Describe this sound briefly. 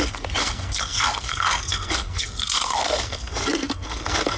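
Biting and chewing frosty carbonated ice: a dense, continuous run of crunches and crackles.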